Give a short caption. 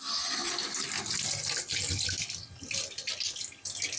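Kitchen tap water running and splashing into a stainless steel sink as hands wash a green pepper under the stream.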